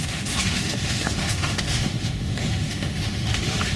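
A Tibetan mastiff moving in snow and mouthing a birch log: a run of short crunches and clicks over a low steady rumble.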